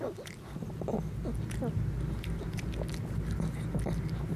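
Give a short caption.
Small dog crunching and gnawing a duck neck bone treat close to the microphone: irregular sharp cracks and crunches of bone.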